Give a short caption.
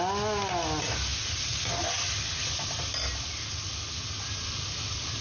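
Banana blossom and petai sizzling in a nonstick wok as a spatula stirs and turns them, with a few sharp knocks of the spatula against the pan.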